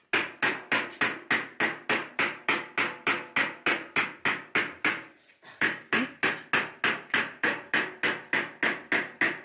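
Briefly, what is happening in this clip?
Small hammer striking along the edge of a stainless steel dome panel over a steel bar.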